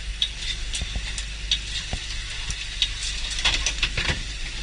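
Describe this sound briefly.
Longline with its hooks and snoods running through a stainless-steel chute into a tub: a dense, irregular crackle of small clicks and ticks, with water dripping off the wet line.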